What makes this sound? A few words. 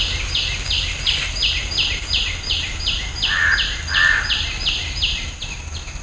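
insect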